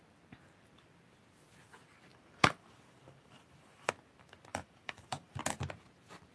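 Hard plastic stamp-set case being opened and handled: one sharp click about two and a half seconds in, then a quick run of clicks and taps near the end.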